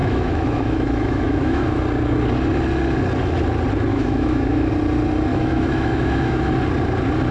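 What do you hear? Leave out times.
Yamaha TT-R230 dirt bike's single-cylinder four-stroke engine running steadily while riding, its pitch rising and falling a little with the throttle.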